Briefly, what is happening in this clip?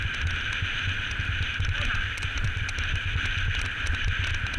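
Riding a bike over a rutted dirt and grass track: wind buffeting and trail jolts rumble on the bike-mounted camera's microphone, with a run of light rattling clicks.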